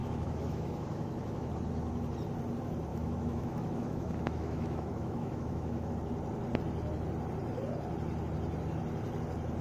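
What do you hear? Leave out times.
A steady low hum, like a motor or engine running.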